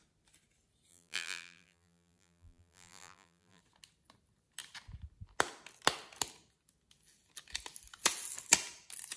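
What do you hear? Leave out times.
Small plastic containers being tapped and shaken as sprinkles and glitter are poured out onto slime in a glass dish, giving irregular clicks, rattles and rustles in short bursts.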